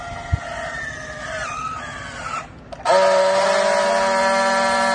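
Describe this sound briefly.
Handheld electric strapping tool on yellow plastic strap around a bale.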